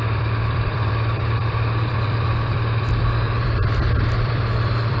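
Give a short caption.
Engine of a swather converted into a snowblower, running as a steady low drone while the machine blows snow.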